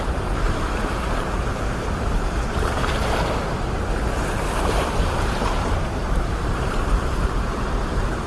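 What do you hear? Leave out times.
Whitewater rushing steadily below the open spillway of a dam, a loud continuous noise with no breaks.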